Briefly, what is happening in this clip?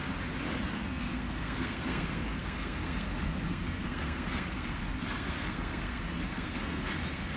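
Freight train of cement silo tank wagons rolling steadily past, a constant low rumble with wheel clicks over the rails.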